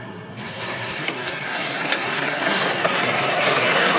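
Bus engine and road noise heard from inside a moving bus, growing steadily louder. A high hiss joins suddenly about half a second in, and a few light clicks or rattles sound over it.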